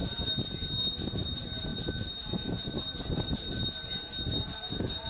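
Brass temple bell rung without pause during an abhishekam, its ringing held as a steady chime of several high tones over a low background clatter.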